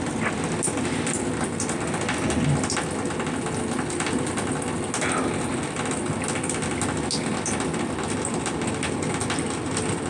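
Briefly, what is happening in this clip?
Thin stream of water running from a bathtub faucet into the tub, quiet and steady, with many small irregular clicks and ticks.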